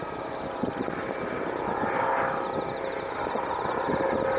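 Airbus Helicopters EC155B1 twin-turbine helicopter running in flight as it approaches: a steady whine over the rotor noise, with irregular low thumps.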